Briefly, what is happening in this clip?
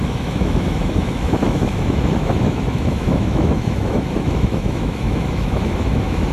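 Steady, loud wind buffeting on an action camera's microphone from riding a road bike at about 35 km/h.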